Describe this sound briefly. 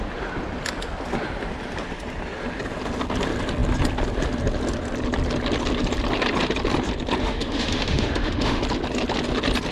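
Mountain bike ridden fast down a rough trail: wind buffets the on-bike microphone while the tyres and bike rattle and clatter over the ground, with a steady low hum throughout.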